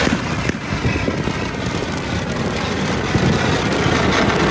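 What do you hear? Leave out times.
Handheld gun-shaped fountain fireworks hissing steadily as they spray sparks.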